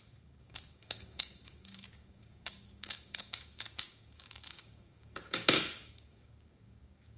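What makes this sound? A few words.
plastic handling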